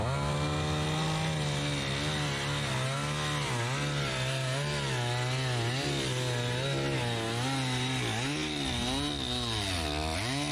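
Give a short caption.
Gas chainsaw running under load as it cuts through a fallen tree trunk. The engine pitch wavers as the chain bites.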